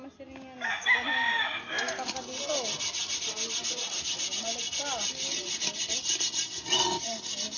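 A bare hand scrubbing grit around the inside of a sooty metal rice pot to take off the soot: rapid, even rubbing strokes that start about one and a half seconds in and go on. A rooster crows about half a second in.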